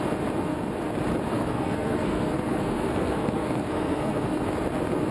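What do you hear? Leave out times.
An FPV drone's electric motors and propellers running steadily through a flight, heard from the onboard camera as a steady hum under a rush of wind noise. The hum sinks slightly in pitch over the stretch.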